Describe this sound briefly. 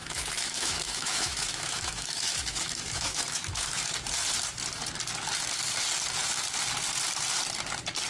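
Steady crackling and scraping as roasted red peppers are moved from a baking tray into the soup pot, with many small clicks.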